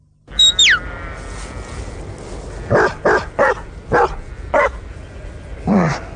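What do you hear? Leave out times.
Dog barking and howling in a steady rhythm.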